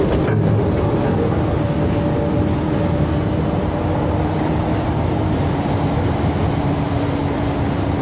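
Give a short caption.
A subway train car running, heard from inside the car.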